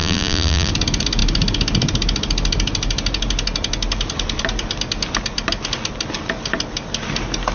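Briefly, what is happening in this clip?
Mountain bike coasting on asphalt on Continental Race King tyres with no pedalling: steady tyre rolling noise and the rear hub's freewheel buzzing, slowly fading as the bike loses speed.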